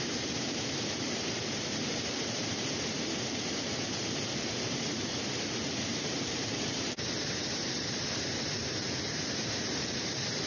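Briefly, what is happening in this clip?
Steady rush of water pouring over a dam spillway and churning into the pool below.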